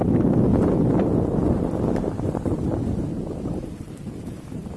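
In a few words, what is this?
wind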